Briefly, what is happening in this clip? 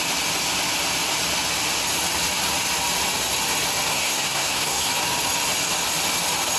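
Sawmill saw running steadily through a teak log: an unbroken, even noise with a faint steady whine over it.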